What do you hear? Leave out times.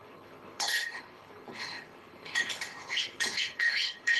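Metal spoon scraping the inside of a tin of coconut milk, scooping the last of it out into a pot, in fast runs of sharp strokes with two short pauses.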